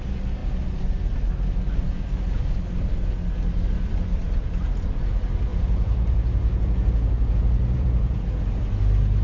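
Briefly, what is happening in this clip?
Scania truck's engine and road noise heard from inside the cab while driving: a steady low drone that swells louder a few times.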